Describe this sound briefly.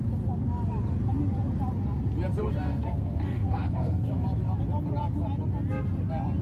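A woman talking into microphones held up close, over a steady low rumble.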